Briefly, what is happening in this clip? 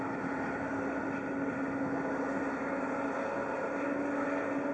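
Boeing 777 jet engines running on the apron: a steady whine of several held tones over a broad rushing noise.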